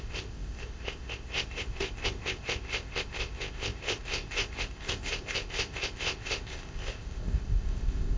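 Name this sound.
handled object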